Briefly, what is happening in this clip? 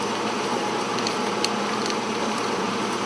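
Steady hum and hiss with a few scattered faint clicks: the playback noise of an old 16mm film soundtrack run on a flatbed editing machine.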